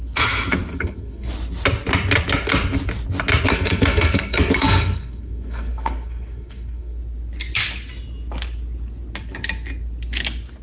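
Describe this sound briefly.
Locking pliers clamped on a stuck pin inside a cast differential case, worked back and forth to pull it out.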